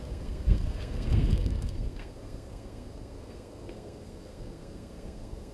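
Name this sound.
wind noise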